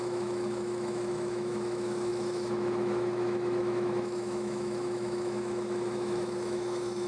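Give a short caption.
Belt and disc sander running with a steady hum alongside a dust-extraction blower, while a balsa wood block is pressed against the sanding disc. Each pass of the wood on the disc adds a high scratchy sanding sound that starts and stops repeatedly.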